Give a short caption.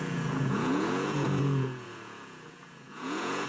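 Jeep Grand Cherokee engine idling.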